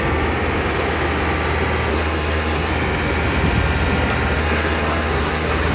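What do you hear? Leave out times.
Volvo EC60C midi excavator's diesel engine idling steadily, a low, even drone.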